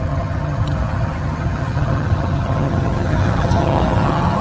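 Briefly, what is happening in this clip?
Diesel freight locomotive sounding its horn.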